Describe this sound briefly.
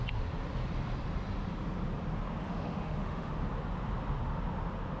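Steady deep rumble of wind and road noise while riding a bicycle through city streets.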